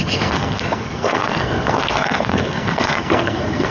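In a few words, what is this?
footsteps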